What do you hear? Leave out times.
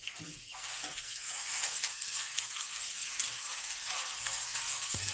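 Knife cutting vegetables on a plastic cutting board.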